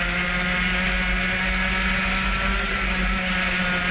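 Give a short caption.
Racing kart engine heard from on board at full racing speed.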